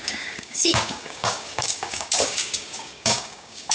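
A dog's claws clicking and tapping on a stone tile floor as it moves about, a dozen or so irregular sharp clicks.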